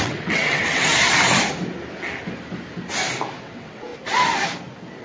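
Small electric gear motors of a homemade remote-control excavator running in several short bursts as it is driven from its wired remote, the longest about a second near the start and one with a brief rising whine.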